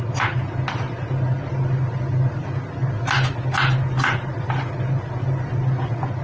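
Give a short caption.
Kitchen knife slicing on a plastic cutting board.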